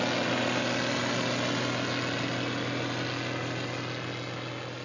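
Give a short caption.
Case International 1680 Axial-Flow combine running steadily as it harvests soybeans, a strong steady engine hum under the machinery noise.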